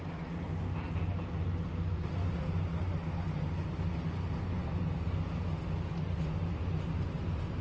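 Patrol boat engines running steadily, a deep low drone.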